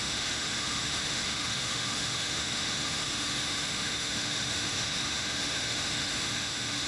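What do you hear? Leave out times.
P-51 Mustang's V-12 piston engine running at a steady cruise setting, heard from inside the cockpit with propeller and slipstream noise, loud and even with no change in pitch.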